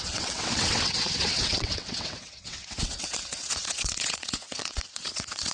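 Plastic bubble wrap crinkling and crackling as it is handled and unwrapped by hand, with a quick run of sharp crackles in the second half.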